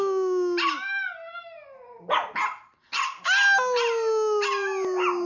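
A French bulldog howling: long drawn-out notes that slide slowly down in pitch, with a few short, sharp yelps in a gap about two seconds in before the howl resumes.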